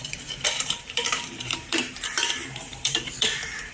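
A steel bowl being handled on a stone counter while a silicone stretch lid is pulled over it: a string of light knocks and clinks, the sharpest one a little before the end.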